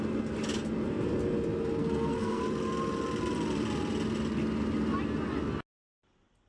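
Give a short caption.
An airliner's jet engines running, heard inside the cabin as the plane rolls along the runway: a loud, steady rush with a steady hum.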